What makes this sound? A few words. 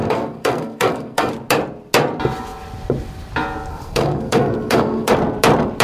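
knocking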